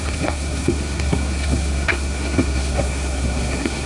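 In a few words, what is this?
mouth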